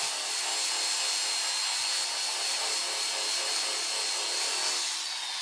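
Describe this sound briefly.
Hand-held power tool spinning a paint-stripping wheel (wheel brush) against a steel trunk lid, grinding old paint and primer off to bare metal. It gives a steady high-pitched whine over the rasp of the wheel scrubbing the panel, varying slightly as it is pressed and moved.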